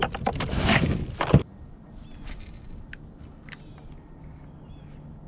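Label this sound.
fish release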